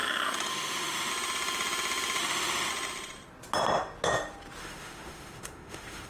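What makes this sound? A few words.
hand mixer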